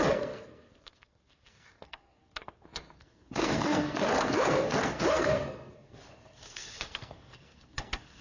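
Half-inch air impact gun spinning out the brake caliper's two mounting bolts, in two bursts of about two seconds each, about four seconds apart. A few light metallic clicks near the end.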